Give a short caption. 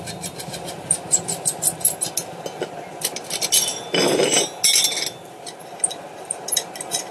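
Hand metalworking on a steel strip over a steel block.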